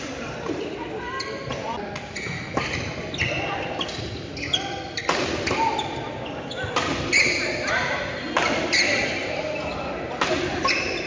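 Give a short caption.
Badminton doubles rallies in a large gym: repeated sharp racket strikes on the shuttlecock and court shoes squeaking on the hardwood floor, with players' voices and calls echoing in the hall.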